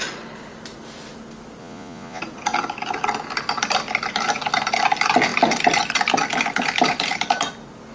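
A spoon stirring powdered grape drink mix into water in a drinking glass, with quick rapid clinks and scrapes against the glass that start about two and a half seconds in and stop suddenly near the end.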